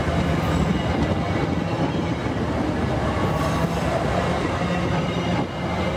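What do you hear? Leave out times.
VIA Rail LRC passenger coaches rolling past close by: a loud, steady rumble of steel wheels on the rails, with a couple of sharp clacks over rail joints.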